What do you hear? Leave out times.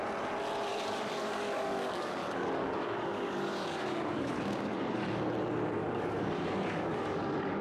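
A pack of short-track race trucks running at speed, several engines at once, their pitches slowly rising and falling as the trucks go by.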